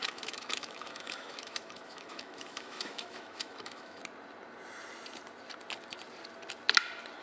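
Screwdriver with a hex socket bit being turned on a stud in a plastic rifle forend: a run of irregular small clicks and ticks as the tool turns and rubs against the part, with a sharper knock about six and a half seconds in.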